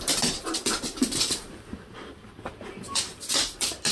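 A dog's short, noisy breaths and faint whimpers, excited at being shown its ball; the sounds come thickly for the first second and a half, then thin out, with a couple more near the end.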